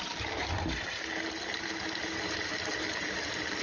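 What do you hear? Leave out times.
Water from a hose nozzle spraying into a plastic bucket, a steady rushing hiss as the well pressure tank system is drained down.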